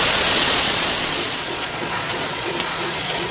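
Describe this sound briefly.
Steam locomotives hissing steam as a double-headed train rolls past.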